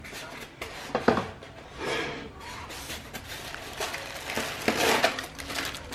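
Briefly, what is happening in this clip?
Clear plastic bag crinkling and rustling as a monitor stand base is pulled out of it, in irregular bursts.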